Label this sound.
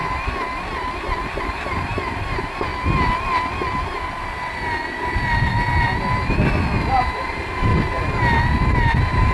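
singing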